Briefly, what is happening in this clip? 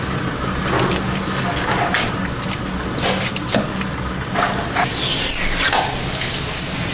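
Kitchen noise while a large yellowtail is filleted: a steady low hum and running water, with scattered sharp clicks and knocks from the knife and board.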